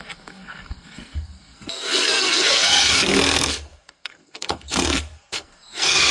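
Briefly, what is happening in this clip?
A cordless DeWalt drill whines as it drives a screw into a trim board, ending in a short loud burst as the screw seats. Later a DeWalt miter saw runs in three long bursts, cutting a board.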